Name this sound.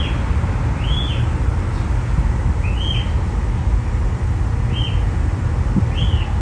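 bird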